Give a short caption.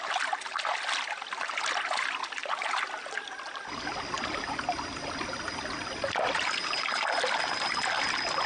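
Shallow stream trickling over rocks, with several bursts of splashing and dripping as hands rinse mushrooms and vegetables in the water. One sharp click comes late on.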